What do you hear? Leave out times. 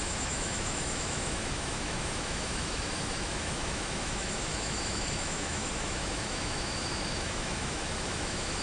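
Steady pink-noise hiss, even from low to high pitches without a break.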